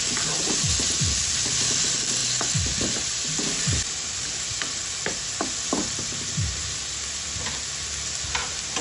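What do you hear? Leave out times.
Chopped onion sizzling in hot oil in a nonstick wok while a wooden spatula stirs it, scraping and knocking against the pan.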